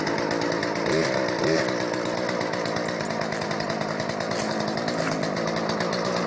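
Small gas-powered two-stroke chainsaw idling steadily, with two quick blips of the throttle about a second in.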